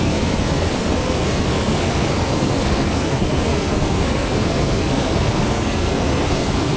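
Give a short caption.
Grain-cleaning plant machinery running: a loud, steady, even hiss and rush with a faint low hum underneath and no breaks.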